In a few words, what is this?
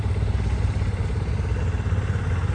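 engine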